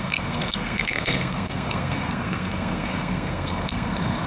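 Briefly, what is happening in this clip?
A tuxedo cat chewing and crunching dry kibble, taken from the hand.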